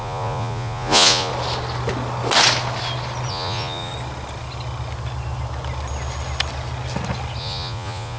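Two sharp cracks of a whip, about a second and a half apart, cracked by a rider standing on a horse's back.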